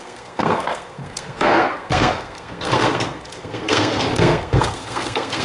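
A series of kitchen knocks and clunks, about eight or nine spread through a few seconds: seasoning containers handled and set down and a wooden cabinet door worked.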